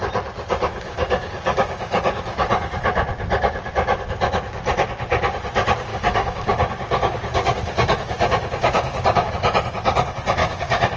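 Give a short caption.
Steam locomotive approaching under steam, its exhaust beating in a steady rhythm and growing louder.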